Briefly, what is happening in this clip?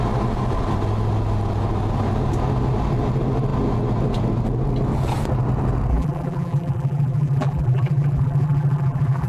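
Single-turbo 302 V8 in a Ford Ranger pickup running under way, heard from inside the cab.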